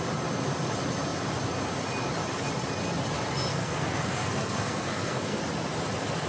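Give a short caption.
Steady distant rumble of airport engine noise from taxiing jets and apron traffic, even and low, with no distinct events.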